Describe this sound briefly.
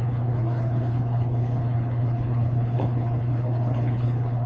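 A steady low hum throughout, with a few sharp clicks and a couple of short rasps of scissors snipping through denim.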